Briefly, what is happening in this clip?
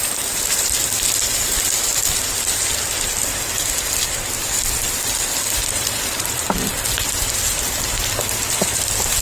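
Chopped vegetables and peppers sizzling steadily in oil in a wide black pan over a wood fire.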